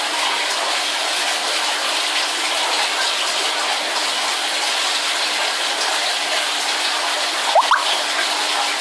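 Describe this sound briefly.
Aquarium aeration and filter water: a steady rush of bubbling, running water with a faint low steady hum.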